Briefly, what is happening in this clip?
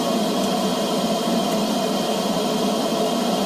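A steady mechanical hum runs throughout.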